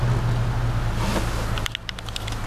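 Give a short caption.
Toyota Tacoma pickup's engine idling with a steady low hum, with a few sharp clicks and knocks from handling the truck over it.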